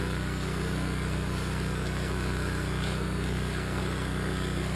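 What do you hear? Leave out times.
Small engine of a pressure washer running steadily at a constant speed.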